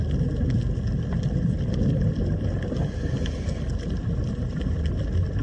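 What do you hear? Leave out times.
Underwater sound picked up through a camera housing: a steady low rumble with the faint drone of a boat's engine.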